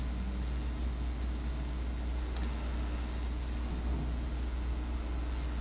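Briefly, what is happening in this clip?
Steady hiss and a low electrical hum from an open microphone, with no other distinct sound.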